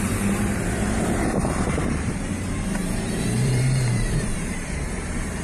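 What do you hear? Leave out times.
A car driving, heard from inside its cabin: steady engine and road noise that swells and eases a little as it goes.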